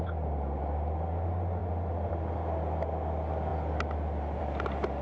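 Car engine running at a steady speed with road noise while driving, with a few light ticks.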